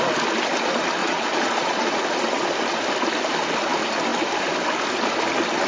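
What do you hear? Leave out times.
Water running and splashing down a narrow stepped stone channel in a steady rush.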